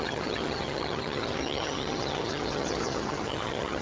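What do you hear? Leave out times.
Steady rush of running water, like a stream, with birds chirping on and off over it.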